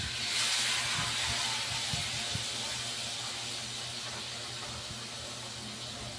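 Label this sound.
hiss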